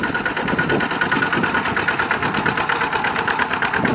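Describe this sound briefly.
Two-wheel walking tractor's single-cylinder diesel engine running steadily with a rapid, even firing beat, under load as it tries to drag a rice-laden trailer out of deep mud.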